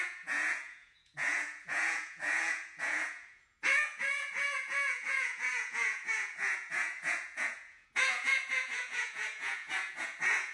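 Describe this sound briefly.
Small-bore acrylic duck call (the "Тэшка" model) blown by mouth in runs of rapid quacks.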